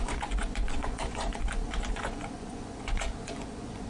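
Typing on a computer keyboard: a quick run of keystrokes that thins out to scattered taps after about a second and a half.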